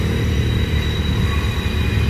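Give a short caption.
CSX freight train cars rolling past on the rails with a low steady drone.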